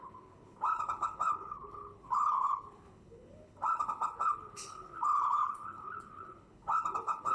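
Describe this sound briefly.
Zebra dove (perkutut) singing.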